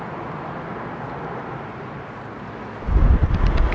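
Steady outdoor city background noise. About three seconds in, a loud low rumble of wind buffeting the microphone cuts in.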